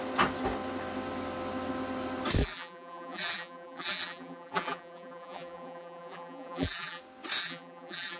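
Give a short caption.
MIG wire welder laying short bursts of weld, about two dozen pulses in three runs with short pauses between, stitch-welding a steel patch panel into a rusted frame rail. A steady hum runs underneath.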